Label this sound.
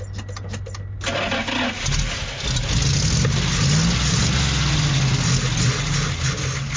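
truck engine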